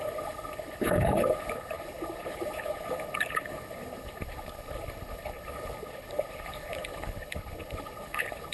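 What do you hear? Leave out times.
Muffled underwater ambience heard through an action camera's waterproof housing.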